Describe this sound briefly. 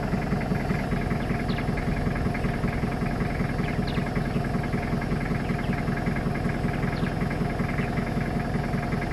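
Vehicle engine idling steadily, starting suddenly.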